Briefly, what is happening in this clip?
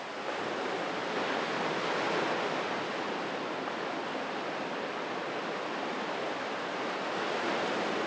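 Small waves breaking and washing up a sandy beach: a steady surf hiss that swells and eases with each wave.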